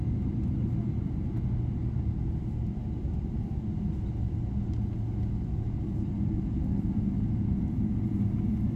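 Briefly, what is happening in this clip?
Steady low rumble of a Boeing 777's jet engines at taxi power, heard from inside the passenger cabin.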